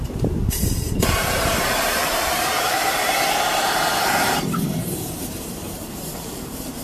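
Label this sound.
blowtorch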